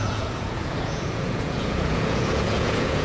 Impasse des Boucheries, Saint-Denis, France - Park opposite Centre Municipal de Santé Cygne
25 May